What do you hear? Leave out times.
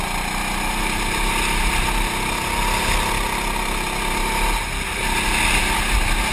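Go-kart engine heard from on board during a lap, its revs rising and falling through the corners.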